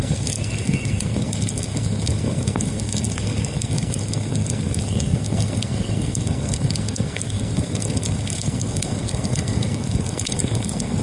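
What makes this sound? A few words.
campfire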